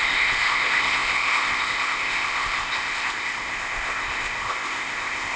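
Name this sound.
river rapids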